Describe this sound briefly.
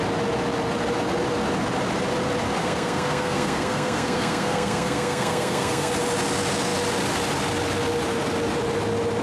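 EP09 electric locomotive hauling a passenger train, with a steady whine that climbs slowly in pitch as the train gathers speed.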